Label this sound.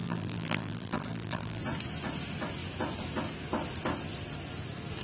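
cow grazing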